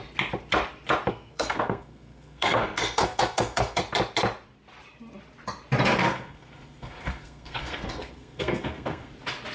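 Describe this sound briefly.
A metal hand potato masher mashing boiled potatoes in a saucepan, knocking against the bottom and sides of the pot in quick repeated clacks with a couple of short pauses.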